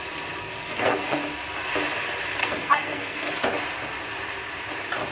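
Metal spatula stirring bottle gourd and fried fish heads in a metal kadai, with a few short scrapes and knocks against the pan over a low, steady sizzle.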